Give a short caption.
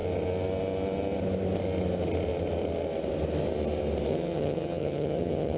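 Racing kart engines running hard in a close pack, heard from on board one kart, their pitch rising and falling as the karts brake and accelerate through the corners.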